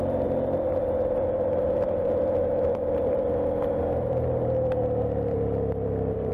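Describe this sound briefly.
KTM 890 Adventure's parallel-twin engine running while the motorcycle is ridden at pace, heard from on board with road and wind noise. The engine note shifts up and down a few times as the revs change.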